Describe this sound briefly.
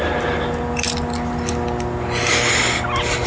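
A low, steady hum with a few faint clicks scattered through it.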